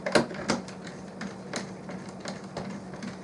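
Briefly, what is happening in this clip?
A small screwdriver working screws into a plastic fitting on a carbon tube.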